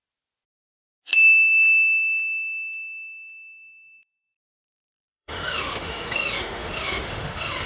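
A single bright chime struck once, a logo sting, ringing out and fading away over about three seconds. After a short silence, outdoor street ambience comes in with a repeated chirping about twice a second.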